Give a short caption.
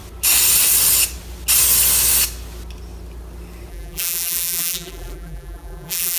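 Aerosol spray paint can spraying onto the surface of water in separate hissing bursts: a few quick short puffs.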